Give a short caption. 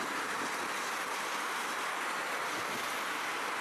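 Airbus A350-900 airliner with Rolls-Royce Trent XWB engines landing on a wet runway in heavy rain: a steady, loud rushing of jet engine noise and rain, holding level throughout.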